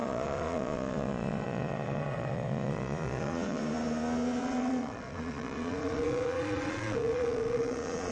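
Racing superbike engine, recorded onboard, pulling hard at high revs with its pitch climbing, then an upshift with a short dip in sound about five seconds in before it pulls again. The revs drop back again about two seconds later, all over a steady hiss of wind rush.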